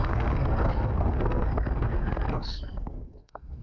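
Wind rushing over the camera microphone of a paraglider in flight: a loud, steady noise with a heavy low rumble that dies away a little after three seconds in.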